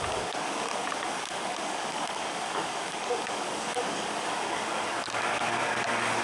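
Irregular sharp clicks and ticks, a dozen or more scattered at uneven intervals, over a faint steady background hiss.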